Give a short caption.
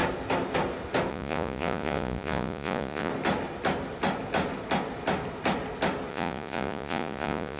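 Ritec CNC electric servo turret punch press punching a metal sheet.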